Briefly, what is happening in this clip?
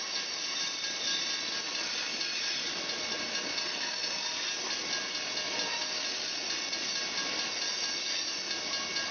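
Covered hopper cars of a freight train rolling past: a steady high-pitched rush of steel wheels on rail, with thin squealing tones over it.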